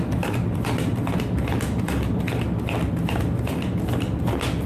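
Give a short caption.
Tarot cards being shuffled by hand.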